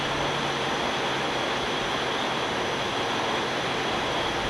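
Steady drone of a light aircraft's engine and airflow, heard from inside the cabin, with a low hum that fades about half a second in.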